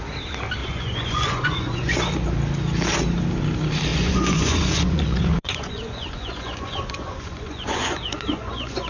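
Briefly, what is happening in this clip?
Chickens clucking, with a few short hissy bursts of noise in between.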